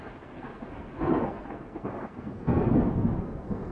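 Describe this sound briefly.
Thunder following a lightning flash.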